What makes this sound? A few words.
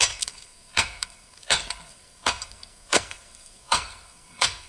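axe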